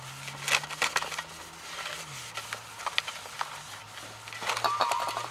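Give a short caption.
Shop towel rubbing and scrubbing the inside of a steel differential cover, with scattered small clicks and knocks as the cover shifts.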